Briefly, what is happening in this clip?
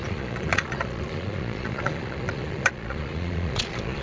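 A few short, sharp plastic clicks.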